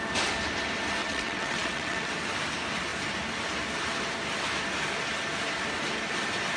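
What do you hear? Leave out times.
Horizontal hydraulic waste-paper baler running, its motor and hydraulic pump giving a steady hum with a few held tones.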